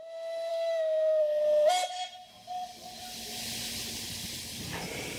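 Steam locomotive whistle blown in one long blast that steps up slightly in pitch about one and a half seconds in and fades away soon after. A steady hiss of steam with low rumble follows.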